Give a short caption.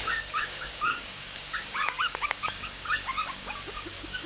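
Shih tzu puppy whimpering and yipping: many short, high-pitched cries in several bursts.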